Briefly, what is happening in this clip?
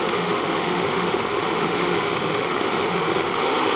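Junior dragster single-cylinder engines running at the starting line.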